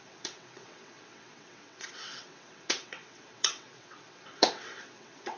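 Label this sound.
hands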